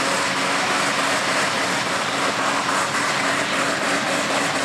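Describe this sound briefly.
Chevrolet S10 pickup's engine revving hard and held bouncing off the rev limiter at full throttle, its rear wheels spinning and flinging mud in a mud bog in two-wheel drive.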